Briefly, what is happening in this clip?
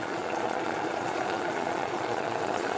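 Prawn and vegetable curry simmering in a stainless steel pot: a steady bubbling hiss with a few faint pops.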